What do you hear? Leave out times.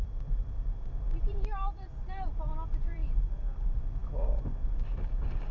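Steady low rumble of a car being driven, heard from inside the cabin. A few short voice sounds come over it.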